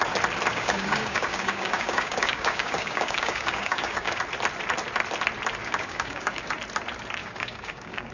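Large crowd of spectators applauding, dense clapping that thins out and fades toward the end.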